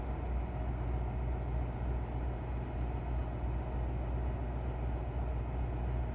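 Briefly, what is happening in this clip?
Siemens Charger diesel locomotive pulling into a station.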